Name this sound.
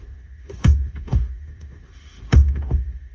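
accelerator pedal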